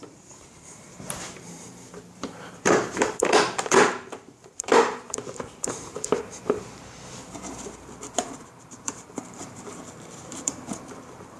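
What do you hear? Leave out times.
Hard plastic clicks and knocks from the mower's red plastic engine top cover being set back on and pressed into place.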